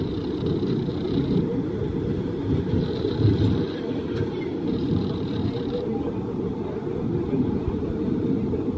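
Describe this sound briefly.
Muffled, steady low rumble of a suspended powered roller coaster train running along its steel track, with almost no high end to the sound.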